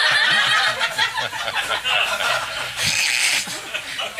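Audience laughing at a punchline. The laughter is loudest in the first second and swells again about three seconds in.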